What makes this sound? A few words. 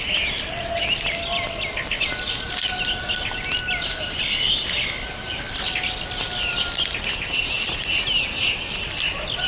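birds, rabbits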